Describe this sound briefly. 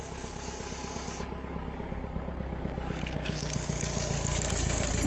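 Mahindra open jeep's engine running with an even pulsing beat as the jeep drives toward the microphone, growing louder as it nears.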